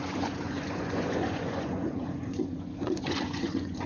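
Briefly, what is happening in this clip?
Water sloshing and trickling against shore rocks at the water's edge, over a faint steady hum, with a few sharp clicks a little past the three-quarter mark.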